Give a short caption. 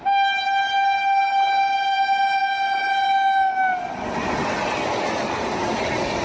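Indian Railways locomotive horn sounding two long blasts on one steady pitch.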